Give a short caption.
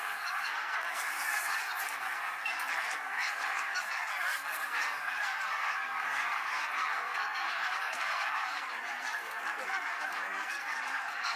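A large flock of geese circling overhead, many birds calling at once in a dense, unbroken chorus of honks.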